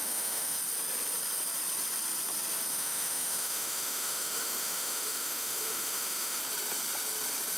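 A steady high hiss, a little quieter after about four seconds.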